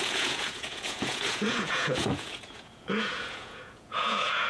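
Tissue paper and cardboard rustling and crinkling as a sneaker is unwrapped and lifted out of its shoe box. Near the end come a couple of short, breathy, excited vocal exclamations.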